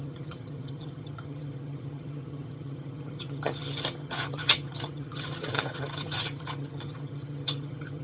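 Close-up mouth sounds of eating cooked crab by hand: sharp clicks and crackles of shell being bitten, cracked and sucked, one right at the start and a busier run about halfway through. A steady low hum lies under it.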